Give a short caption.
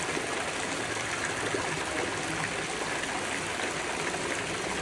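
Thin streams of water running steadily from the metal spouts of a stone public fountain and splashing into its wet stone basin.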